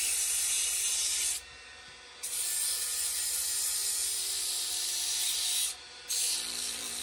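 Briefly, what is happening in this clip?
80-grit sandpaper hissing against a canary wood handle spinning on a wood lathe, with the lathe running steadily underneath.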